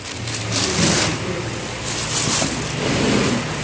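Plastic bags crinkling in short bursts as fruit peels are handled and weighed on a kitchen scale, over a steady low hum.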